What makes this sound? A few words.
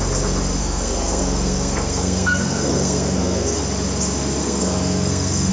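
cricket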